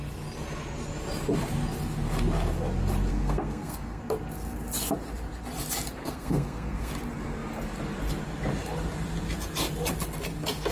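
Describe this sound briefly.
Cardboard doll box being opened and handled: rubbing and scraping of cardboard with many small clicks and taps as the box is opened and its cardboard tray slid out.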